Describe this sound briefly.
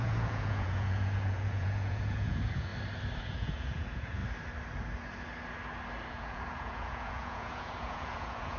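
Jet airliner engines rumbling across an airfield.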